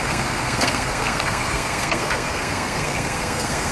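Steady outdoor background hiss, with a few faint clicks about a half and one and a half seconds in.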